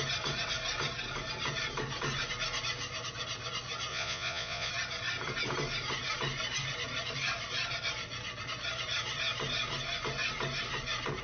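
Wire whisk stirring and scraping around a copper-coloured skillet in quick repeated strokes, with a light sizzle from the hot fat, as flour is whisked into melted shortening to make a roux.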